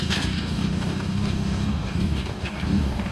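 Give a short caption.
A small motor vehicle's engine running steadily while towing a boat trailer over gravel, growing a little louder as it approaches.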